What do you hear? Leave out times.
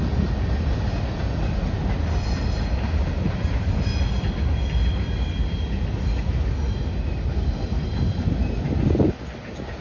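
Freight cars of a long manifest train rolling past: a steady rumble and clatter of steel wheels on rail.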